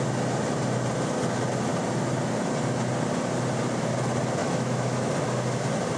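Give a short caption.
Morbark 40/36 whole tree chipper running steadily and loud, its engine and drum noise starting abruptly a moment in, while the infeed chains carry logs toward the feed opening.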